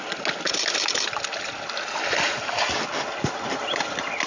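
Water splashing and sloshing around a white rhinoceros wading in a muddy waterhole and working its snout in the water: short irregular splashes, a quick run of them about half a second to a second in and a few more later.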